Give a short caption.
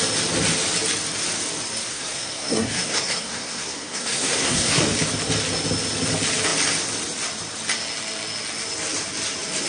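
Bagless upright vacuum cleaner running steadily with a thin high motor whine.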